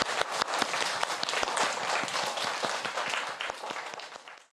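A classroom of young children clapping together, many overlapping hand claps; the applause fades in the last second and then cuts off abruptly.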